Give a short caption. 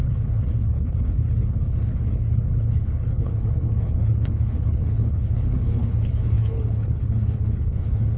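Car engine idling steadily, heard from inside the cabin of a Pontiac G6 GT.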